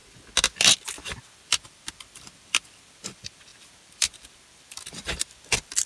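Scattered, irregular small metallic clicks and clinks from a screwdriver and tiny screws being handled and driven into a netbook's base, with a quicker run of clicks near the end.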